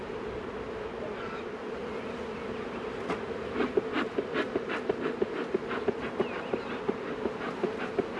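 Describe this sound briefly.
Honeybees buzzing in a steady hum around an open hive.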